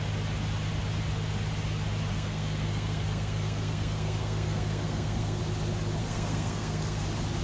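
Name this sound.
grain auger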